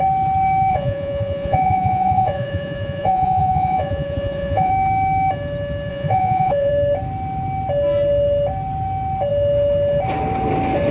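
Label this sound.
crossing alarm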